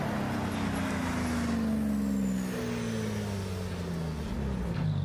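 A car engine running loud, its pitch falling steadily for about four seconds, then holding a steady lower note near the end. A faint high whine falls with it.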